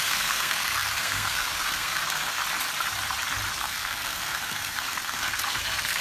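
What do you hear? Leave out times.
Whole marinated pigeon sizzling in hot oil in a wok.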